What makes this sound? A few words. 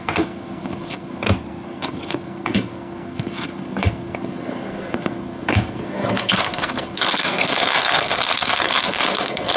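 card pack wrapper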